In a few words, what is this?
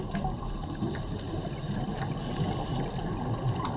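scuba bubbles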